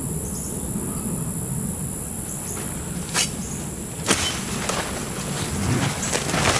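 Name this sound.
chicken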